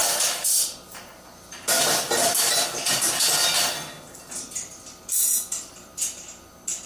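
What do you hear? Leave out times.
Steel bolts, washers, nuts and hand tools clinking and clattering against a steel carrier frame as it is bolted together. The knocks come irregularly.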